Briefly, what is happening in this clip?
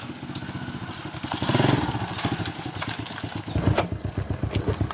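Small underbone motorcycle engine running as the bike rides up close and stops.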